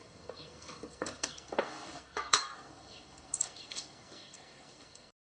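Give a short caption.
Steel parts and small hardware clinking and clanking as the press's diamond-plate foot pedal is set in place and bolts are handled. The clanks come in a burst.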